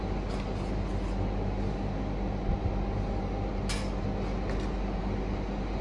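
Steady background hum and hiss of room noise with a low electrical drone, broken by a few faint clicks; the sharpest click comes about four seconds in.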